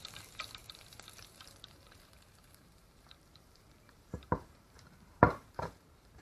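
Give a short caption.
Hot cooking oil sizzling around pieces of Pepsi fish (parrotfish) frying in a pot.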